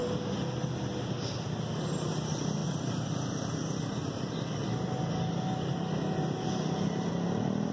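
Steady road traffic noise: a continuous low rumble under a broad hiss.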